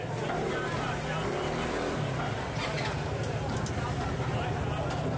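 Dough rings and twists deep-frying in a wok of hot oil, sizzling steadily, with a few clicks of metal tongs against the dough and wok as they are turned. A steady low engine-like hum and market voices run underneath.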